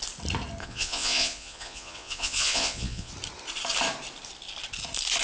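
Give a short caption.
Onion being peeled with a small knife: dry papery skin crackling and tearing in short irregular scrapes.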